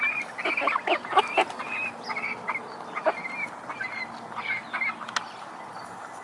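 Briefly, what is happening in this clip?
A flock of hens clucking in many short calls as they forage at close range.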